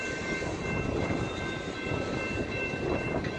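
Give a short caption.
Freight train of tank cars rolling past over a grade crossing: a steady rumble with a few knocks from the wheels, and a steady high ringing tone over it.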